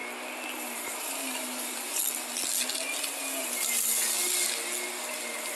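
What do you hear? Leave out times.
Shark upright vacuum cleaner running steadily over carpet, a continuous motor hum with a high whine.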